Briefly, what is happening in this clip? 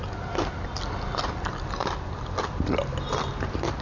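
A person chewing mouthfuls of rice, dal and vegetables eaten by hand, close to the microphone, with many short sharp mouth clicks.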